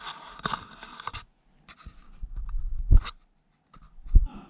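Handling noise from a handheld camera being moved: scratchy rustling and scraping with small clicks for about a second, then low rumbling with two dull bumps, one just after three seconds in and one about four and a half seconds in.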